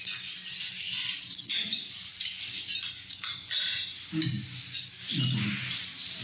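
Metal spoons clinking against bowls and plates as people eat, a scatter of sharp, irregular clinks.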